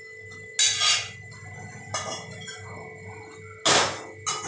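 Metal cooking pot knocking against the stove and steel dishes: a sharp clank about a second in and another near the end, with lighter clinks between and a faint ring lingering after.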